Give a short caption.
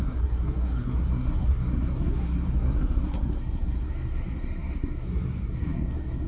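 Steady low rumble inside a car's cabin.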